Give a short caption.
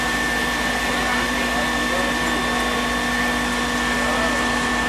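Fire brigade aerial platform truck running, a steady machine drone with a constant whine as the boom moves the basket.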